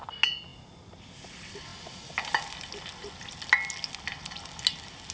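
Floured squirrel pieces going into hot oil in a cast iron skillet: the oil starts to sizzle about half a second in and grows louder, crackling with sharp pops. Near the start there is a single metallic clink with a short ringing note.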